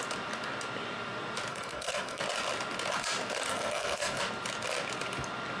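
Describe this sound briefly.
A plastic 3x3 Rubik's cube being turned by hand.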